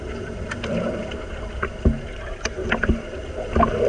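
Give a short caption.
Muffled underwater sound from a camera submerged in a swimming pool during underwater rugby.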